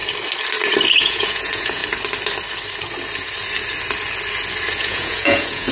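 Stuffed chicken thighs sizzling as they brown in a little oil in a pressure cooker pot: a steady hiss with many small crackles, thickest in the first couple of seconds. A single sharper click comes near the end.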